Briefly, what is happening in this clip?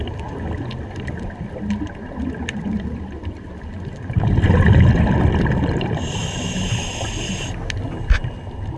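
Scuba diver's breathing heard underwater.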